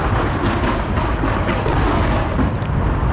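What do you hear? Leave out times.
Fireworks going off in a dense, rapid barrage: overlapping bangs and crackles, with a continuous low rumble beneath them.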